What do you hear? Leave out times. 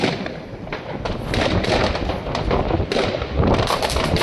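Funke Raptor Princess 100-shot 25 mm compound firework cake firing in rapid volleys: tubes launching shot after shot and shells bursting overhead in a dense, continuous barrage.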